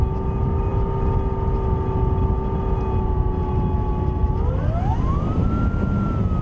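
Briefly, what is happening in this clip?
Brushless electric motor and propeller of an E-flite Apprentice S 15e RC trainer plane whining in flight, with heavy wind rush over the microphone. The whine holds low.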